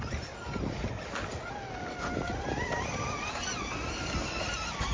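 Scale RC crawler's small electric motor and gears whining, the pitch slowly rising and falling as the throttle is worked.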